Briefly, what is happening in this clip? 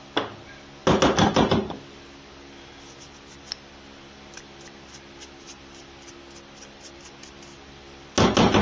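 Chainsaw air filter being tapped against a hard surface to knock the dirt out of it.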